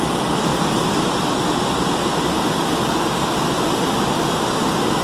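Steady low rushing hum inside a stationary JFK AirTrain car standing at the platform with its doors open.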